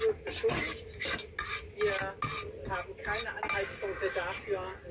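A metal utensil scraping and clinking against the inside of a cooking pot: an irregular run of short squeaky scrapes and clicks, a few each second.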